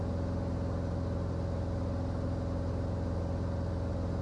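Cockpit drone of a Cirrus SR20's four-cylinder piston engine and propeller in level cruise, a steady, unchanging hum.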